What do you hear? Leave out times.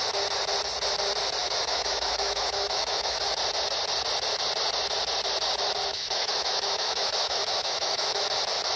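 P-SB11 dual-sweep spirit box scanning through radio frequencies, giving out a steady hiss of radio static with a few faint ticks.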